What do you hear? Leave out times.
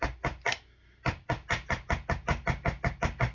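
Screwdriver tip jabbed again and again against a plastic water-bottle cap to punch a hole in it.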